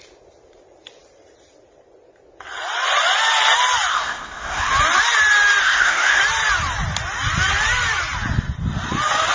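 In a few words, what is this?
chainsaw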